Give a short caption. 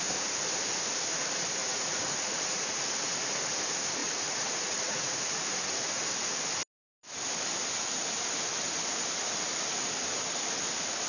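Waterfall plunging into a rock pool.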